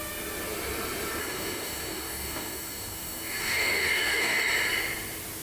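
A woman breathing audibly during a slow belly-breathing exercise: a faint breath early on and one louder, drawn-out breath about three and a half seconds in, lasting a little over a second.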